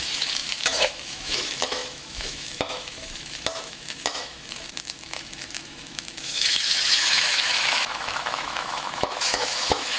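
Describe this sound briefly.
Food stir-frying in a steel wok: a metal spatula scrapes and clacks against the pan over steady sizzling oil.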